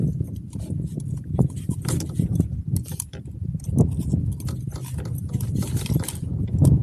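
Small waves slapping and knocking unevenly against a plastic kayak hull, over a low wind rumble on the microphone.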